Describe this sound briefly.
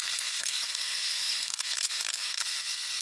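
Scattered knocks and clicks of wooden slats, dowels and pipe clamps being handled during a glue-up, over a steady hiss.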